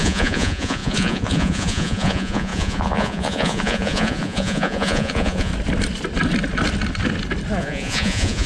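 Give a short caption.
Rigid Surly Krampus mountain bike rolling down a rocky, leaf-strewn trail. Its fat knobby tyres crunch over dry leaves and loose stones, and the unsuspended bike rattles with many quick knocks, over a steady low rumble of wind on the camera microphone.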